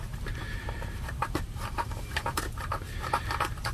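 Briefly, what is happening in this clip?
A metal wire poked and scraped into the nozzle of a caulk-gun tube of black silicone that has set solid in the tube.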